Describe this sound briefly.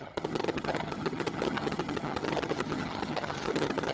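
Aerial fireworks shells bursting in a relentless rapid-fire barrage, the bangs running together into one continuous rumble.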